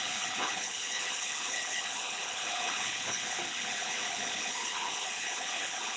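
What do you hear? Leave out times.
Sawmill band saw ripping sengon (albizia) logs into beams: a loud, steady, hissing whine of the running blade cutting through the wood. A couple of brief knocks come from the timber on the saw table.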